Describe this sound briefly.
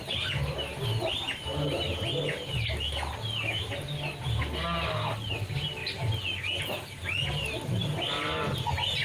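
Chickens clucking nearby.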